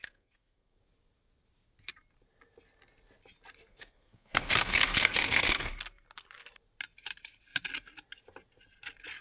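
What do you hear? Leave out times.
Motorcycle clutch parts being handled and fitted by hand: scattered metal clicks and clinks of clutch plates, hub and pressure plate.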